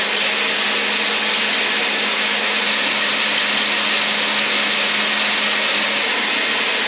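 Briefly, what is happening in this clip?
Predator 212 single-cylinder engine running on a mini bike up on a stand, driving the chain drivetrain so that both the rear and front wheels spin freely, with whirring and rattling from the chains and sprockets.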